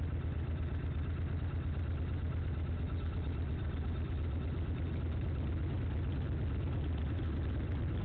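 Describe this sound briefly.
Motorcycle engine idling and running at low speed, a loud, steady low hum close to the microphone.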